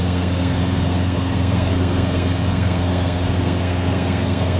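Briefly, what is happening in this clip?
Light aircraft's engine and propeller heard from inside the cockpit in steady flight: a loud, unchanging drone with constant low hum tones.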